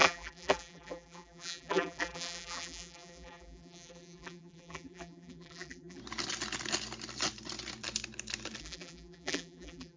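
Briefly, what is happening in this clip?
Foil wrapper of a trading-card pack being torn open and crinkled by hand.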